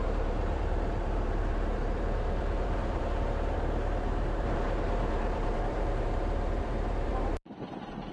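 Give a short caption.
A small boat's engine running steadily under way, with a low hum, water rushing past the hull and wind on the microphone.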